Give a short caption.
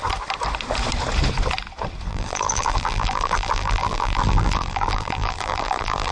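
A dog panting close to the microphone in quick, even breaths.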